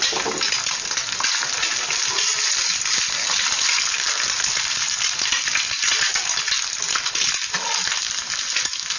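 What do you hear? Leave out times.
An egg frying in hot oil in a small skillet: steady sizzling with dense, fast crackling spatters.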